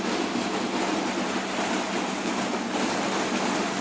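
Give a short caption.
Steady rushing noise of wind and water aboard a boat underway, with no distinct events.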